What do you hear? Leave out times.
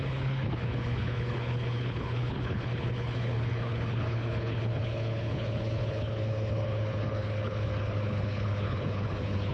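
Motorcycle engine running at a steady road speed under constant wind rush.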